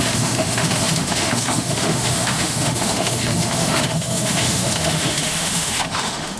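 Drum-style chicken plucker running, its motor spinning a scalded Cornish Cross chicken against the rubber plucking fingers while a garden hose sprays water into the tub: a steady motor hum under a dense rushing, slapping clatter. The sound drops away near the end.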